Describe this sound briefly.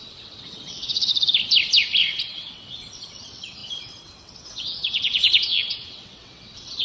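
A songbird singing.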